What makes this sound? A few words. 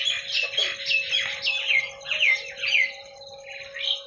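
birds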